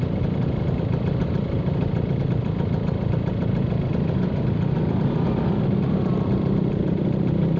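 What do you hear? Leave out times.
Yamaha SS motorcycle engine running steadily while riding, its low drone mixed with road and wind noise, with no revving or gear changes standing out.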